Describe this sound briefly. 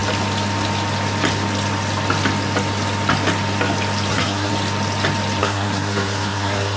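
Chopped onion and green pepper frying in ghee in an aluminium pan: a steady sizzle with scattered light clicks of a wooden spoon stirring against the pan, over a steady low hum.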